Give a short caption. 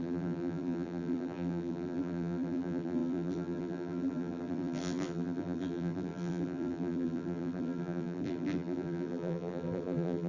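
Gas burner firing a homemade furnace built from an old gas cylinder, running with a steady rushing noise. A few sharp clicks from tongs and metal tools.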